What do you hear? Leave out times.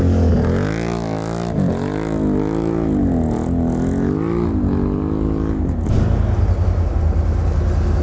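ATV engine pulling through deep snow.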